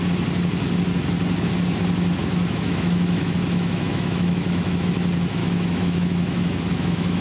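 Can-Am Spyder roadster's V-twin engine idling steadily, a low, even hum.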